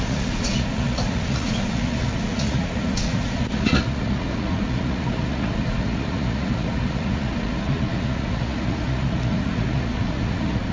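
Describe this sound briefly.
Stir-frying in a wok on a gas stove: food sizzling.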